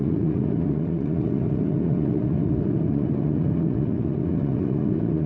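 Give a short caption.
Steady cabin noise of a Boeing 737 jet airliner in flight, the rush of its engines and airflow heard from a window seat over the wing, loud and unbroken.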